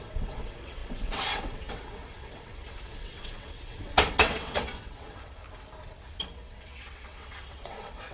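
Trout fillets frying in butter and olive oil in a stainless steel pan, a steady sizzle. About halfway through, a few sharp clinks of a metal fork against the pan.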